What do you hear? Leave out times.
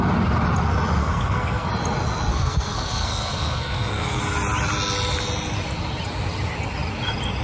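Micro RC J-3 Cub plane's small electric motor and propeller buzzing in flight over a low rumble of wind.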